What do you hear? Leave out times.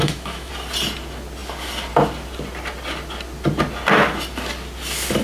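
Aluminium channel strips clinking and knocking against each other and the board as they are handled and pressed into grooves routed in a CNC machine's bed: irregular metallic clatter and sharp taps.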